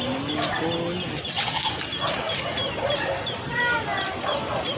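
Many short chirping animal calls repeating throughout, with a low rising call or two in the first second.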